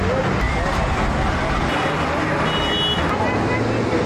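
Steady street traffic noise with many people talking over one another, and a brief high-pitched tone about three seconds in.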